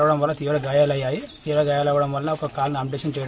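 A man speaking, with a few faint, high bird chirps behind his voice.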